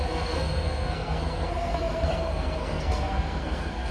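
Inside a Jakarta MRT carriage: the steady low rumble of the train running along the line, with a whining tone from the drive that dips slightly in pitch about halfway through.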